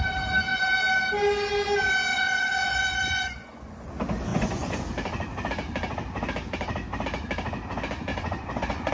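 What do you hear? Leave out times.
A passenger train running through a station. A rumble builds, with a rising whine.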